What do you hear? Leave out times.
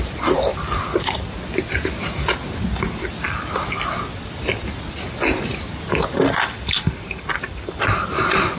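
Close-miked chewing of soft cream-filled bread.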